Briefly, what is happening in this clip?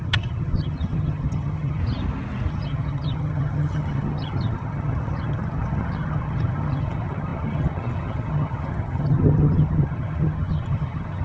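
Wind buffeting the phone's microphone.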